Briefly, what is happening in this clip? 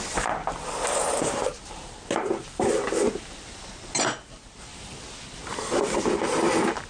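A cardboard phone box being handled and opened, with irregular scraping and rustling and a few sharp clicks.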